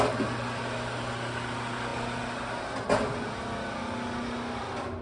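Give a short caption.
Electric chain hoist motor on a jib crane running with a steady hum as it hoists a sap tank on straps.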